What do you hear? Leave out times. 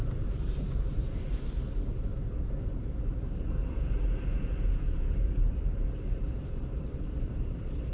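Steady low rumble of a car idling while stopped, heard from inside.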